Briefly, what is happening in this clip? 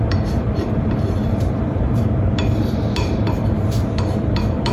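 Chalk writing on a steel plate: a series of short, faint scratchy strokes.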